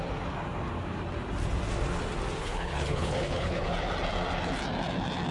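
Fighter jet flying past, a steady loud rush of jet engine noise with the afterburner lit.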